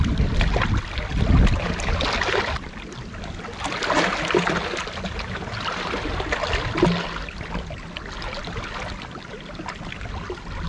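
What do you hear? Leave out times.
Shallow sea water splashing and lapping at a rocky shore as a person wades in and swims, with many small sharp splashes.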